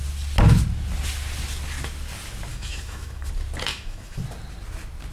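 A single sharp, heavy thump about half a second in, then light clicks of cards and poker chips handled on a felt table, over a steady low hum.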